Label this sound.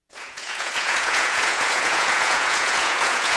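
applause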